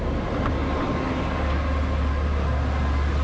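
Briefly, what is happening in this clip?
Loud, steady low rumble of road traffic and vehicle engines.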